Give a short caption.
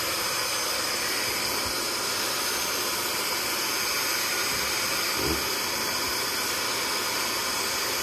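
Portable carpet extractor running steadily, its motor giving a faint high whine over a constant rush of suction as the hand tool draws water out of the carpet.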